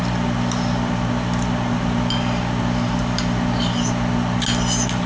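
Steady low mechanical hum, like a kitchen appliance or fan running, with a few faint light clicks of a spoon against a plate while eating.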